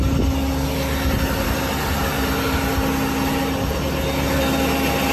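Ford F550's 6.7 Power Stroke V8 turbodiesel idling steadily, a low rumble with a constant hum over it.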